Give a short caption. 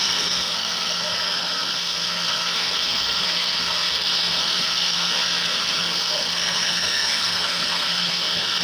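Angle grinder running with a tungsten electrode held against its abrasive disc, grinding a point on the electrode for TIG welding: a steady hiss over the motor's hum.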